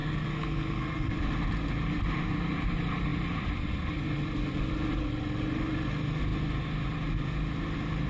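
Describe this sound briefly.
Off-road motorcycle engine running steadily, heard from the bike itself as it rides over a dirt track.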